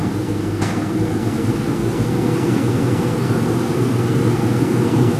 monheim, klappertorstr, fischräucherei - monheim, klappertorstr, fischräucherei, lüftung 02
einschalten und hochfahren der lüftung
direktmikrophonie stereo
soundmap nrw - social ambiences - sound in public spaces - in & outdoor nearfield recordings
klappertorstr, fischräucherei weber